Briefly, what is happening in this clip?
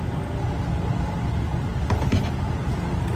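Steady low hum of kitchen background with scattered light clicks and taps of utensils and crockery being handled.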